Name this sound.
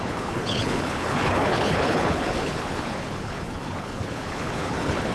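waves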